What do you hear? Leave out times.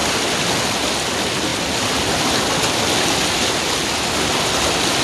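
Mountain river water rushing steadily through a narrow rocky chute into a pool.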